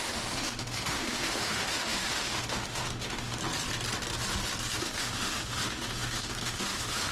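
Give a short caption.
Paper bread bag with a plastic window crinkling and rustling as a loaf of crusty Italian bread is handled and slid out of it, a steady run of small crackles.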